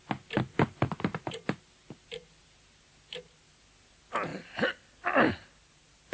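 A man's short effortful grunts and gasps in a quick run, then two louder, longer grunts with falling pitch a few seconds later.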